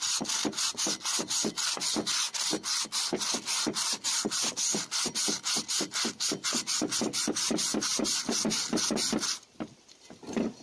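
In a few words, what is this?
sandpaper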